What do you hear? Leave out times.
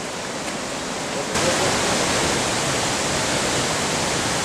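Steady loud rush of falling and running water from a waterfall and its river.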